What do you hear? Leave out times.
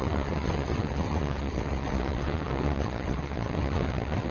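Morantz M-115 ultrasonic cleaning tank running with a part submerged: a loud, steady rushing noise from the ultrasonic cavitation in the cleaning bath.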